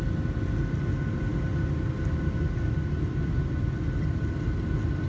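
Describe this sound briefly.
Boeing 737-700's CFM56-7B turbofan engines at climb thrust just after takeoff, heard from inside the cabin. A steady heavy rumble with a few steady whining tones over it.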